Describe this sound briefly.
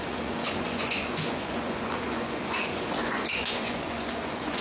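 Scattered light clicks and taps of five-week-old Boston terrier puppies' claws and paws on a wooden floor as they scramble around and over their mother.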